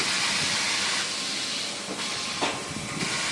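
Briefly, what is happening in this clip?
Automatic maxi roll paper band saw cutting machine running.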